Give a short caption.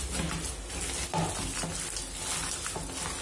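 Gloved hands squeezing and stirring raw lamb pieces coated in tomato paste, oil and spices in a bowl: faint wet squishing with a few sharp knocks against the bowl.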